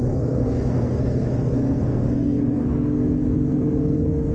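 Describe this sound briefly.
Sport motorcycle engine running under way at a steady level.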